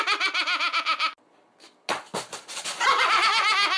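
A man laughing hard in rapid, high-pitched "ha-ha-ha" bursts, two long bouts with a short break about a second in.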